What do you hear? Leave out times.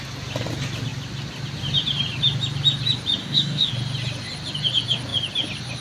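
Whistled calls used to lure a decoy rooster.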